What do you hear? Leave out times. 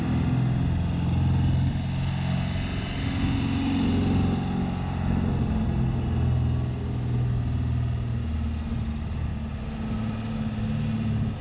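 1973 Volkswagen Westfalia bus's air-cooled flat-four engine running as the van drives.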